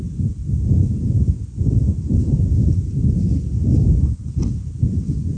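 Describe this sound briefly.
Wind buffeting an outdoor microphone: a low rumble that swells and fades in uneven gusts.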